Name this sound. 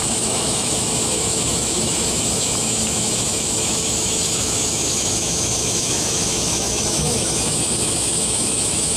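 ambient noise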